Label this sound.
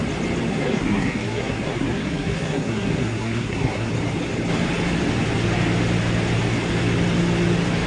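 machine hum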